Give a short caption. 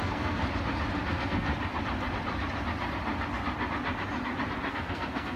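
Passenger train with a Class 47 diesel locomotive on the rear, running away on the track: wheels clattering over the rails, the rumble fading steadily as it recedes.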